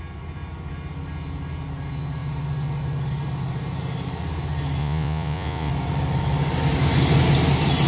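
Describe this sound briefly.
EMD F40PH diesel locomotive (a 16-cylinder two-stroke engine) approaching and passing close by with its engine droning.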